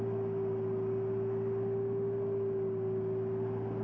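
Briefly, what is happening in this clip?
Compact diesel street sweeper running, a steady drone with one strong sustained whine over a low engine hum.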